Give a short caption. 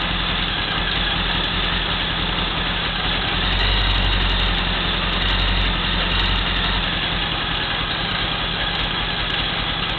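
1975 Honda GL1000 Gold Wing's flat-four engine running at a fast idle.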